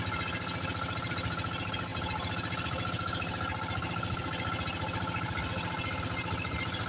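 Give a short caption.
Inboard engine of a motorized outrigger boat (bangka) running steadily at cruising speed, with water splashing along the bamboo outrigger.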